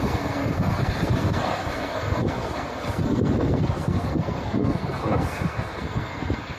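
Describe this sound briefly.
Rebuilt Merchant Navy class steam locomotive 35018 'British India Line' and its maroon coaches running through a station at speed.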